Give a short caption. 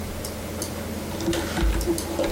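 Computer mouse clicks and keyboard keystrokes at a desk, faint and irregular, coming in scattered clusters over a steady low electrical hum.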